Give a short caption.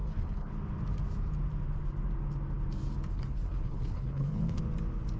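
A BMW M3 Competition's S58 twin-turbo inline-six heard from inside the cabin while driving.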